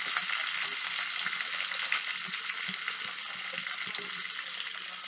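Hot oil sizzling steadily in a kadai as chopped onion, chillies and curry leaves fry in a mustard-seed and dal tempering, with light ticks from stirring. The sizzle slowly dies down.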